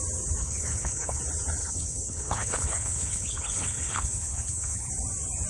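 Steady high-pitched chorus of insects, with a few faint clicks a little past the middle.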